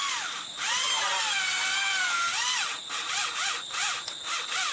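Handheld electric drill speeding up and slowing down as its trigger is squeezed and let go: a few longer runs, then quick short pulses about three a second.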